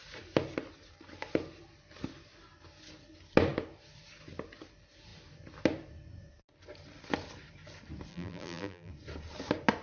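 Hands kneading soft batbout dough in a bowl: irregular thuds and slaps of the dough being pressed and folded against the bowl, roughly one a second, the loudest about three and a half seconds in.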